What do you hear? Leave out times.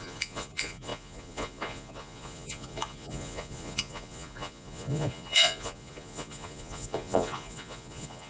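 A metal fork and spoon clicking and scraping against a small glass cup while eating, with quiet mouth sounds between.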